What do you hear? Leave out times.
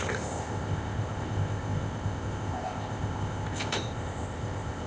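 Metal hand tools clinking and knocking against drum brake parts, about ten sharp, irregularly spaced strikes.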